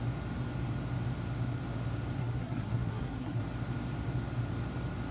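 Steady low background hum with a faint thin whine above it, unchanging throughout; no speech.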